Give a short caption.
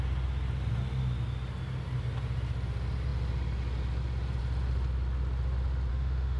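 ABT-tuned Audi RS6-R Avant C8's twin-turbo 4.0-litre V8 idling steadily through its OPF-deleted exhaust.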